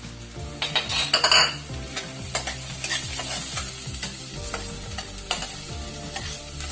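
Chopped onions and green chillies sizzling in hot oil in a metal kadai over a high flame, with a flat metal spatula scraping and clinking against the pan as they are stirred. A louder burst of noise comes about half a second in.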